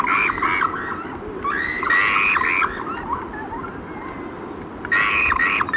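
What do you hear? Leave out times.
Animal calls over a steady outdoor hiss.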